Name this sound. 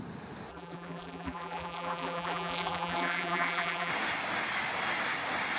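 train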